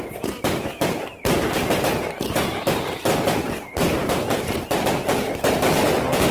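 Consumer fireworks battery (cake) firing in quick succession: a rapid, uneven string of launch shots and bangs, about two to three a second.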